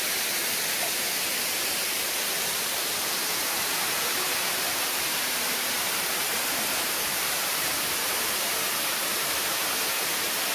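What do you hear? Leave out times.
Tall waterfall pouring down a rock face into a plunge pool: a steady, even hissing rush of falling water.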